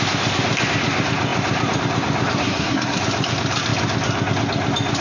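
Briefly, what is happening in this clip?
Portable concrete mixer running steadily with a fast, even chugging pulse as its drum turns.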